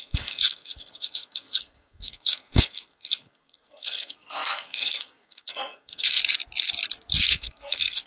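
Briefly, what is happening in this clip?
Rustling and crinkling of things being handled.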